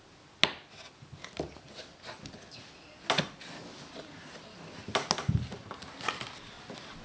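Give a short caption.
Stuck snap-on plastic lid of a new Play-Doh tub being pried at by hand: irregular clicks and knocks of plastic.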